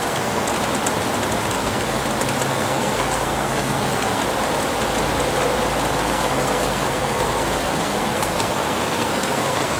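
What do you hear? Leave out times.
Steady rain falling, with occasional sharp drip ticks. Underneath is a low rumble that swells and fades, from freeway traffic.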